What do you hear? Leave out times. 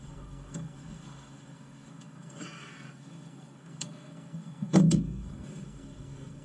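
Irregular metal clicks and knocks of locking pliers (vice grips) worked against small screws.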